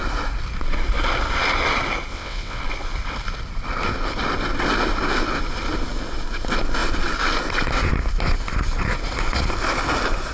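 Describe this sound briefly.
Snowboard edges carving and scraping over packed snow.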